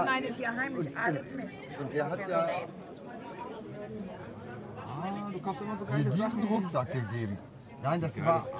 Linden-Nord, Hannover, Deutschland - Nachtleben auf der Limmerstraße
Nachtleben auf der Limmerstraße in Hannover Linden-Nord, aufgenommen von Hörspiel Ad Hoc, Situation: Leute feiern und genießen die Sommernacht, Jemand hat Geburtstag, ein Straßenmusiker taucht auf und spielt ein Ständchen, Aufnahmetechnik: Zoom H4n